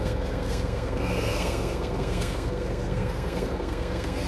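Mitsubishi Colt Diesel truck's 4,000 cc diesel engine idling steadily, heard inside the cab, with a single click near the start.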